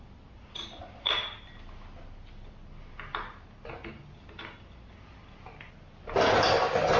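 Scattered metallic clicks and clinks as parts are fitted on a truck's front axle hub, then, about six seconds in, a loud rush of compressed air from an air hose lasting about a second.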